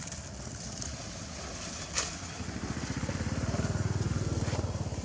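A small engine passing, its low pulsing run swelling to its loudest about three and a half seconds in and then easing off. One sharp click about two seconds in.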